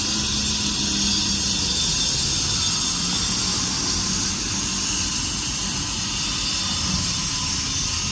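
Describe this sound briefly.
Steady outdoor city ambience.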